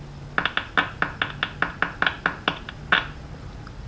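Vintage tube radio crackling in rapid, irregular sharp clicks, several a second, as its wire antenna lead is handled and disconnected, over a faint steady hum. The crackle is the first noise the set has made as it comes up on reduced line voltage after restoration, a sign that it is starting to work.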